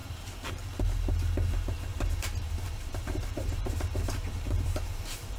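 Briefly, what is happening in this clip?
Hands working paper on a craft table.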